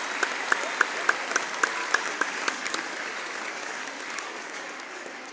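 Crowd applauding, with sharp, close claps in an even beat of about three a second; the close clapping stops about two and a half seconds in and the applause dies away.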